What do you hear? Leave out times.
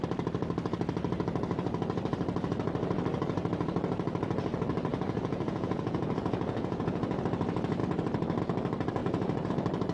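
A boat engine running steadily, a low drone with a rapid, even beat that does not change.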